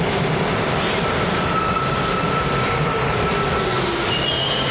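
New York City Subway train rolling into a station and slowing, a steady rumble of cars over the rails with a motor whine that falls in pitch. A high-pitched brake or wheel squeal sets in near the end as it comes to a stop.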